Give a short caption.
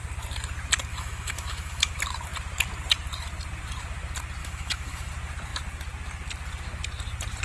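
Close-up chewing and crunching of grilled sparrows eaten off the skewer, with many scattered sharp clicks and smacks.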